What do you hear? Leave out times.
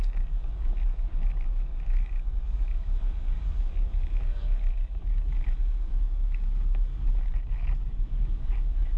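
Audi S4 engine and road noise heard inside the cabin at speed: a steady, heavy low rumble, with the engine note faintly rising and falling as the car accelerates and shifts.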